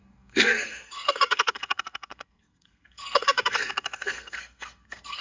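A person laughing in three bursts of quick, high-pitched giggles, the first about half a second in and loudest at its start.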